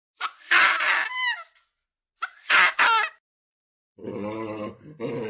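Baboon calls: two loud, sharp barks about two seconds apart. From about three and a half seconds in comes a continuous run of lower-pitched calls.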